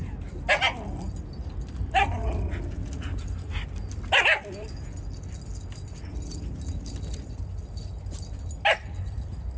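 A dog barking in short, sharp single barks, a handful of times with pauses of a few seconds between; the loudest is a quick double bark about four seconds in.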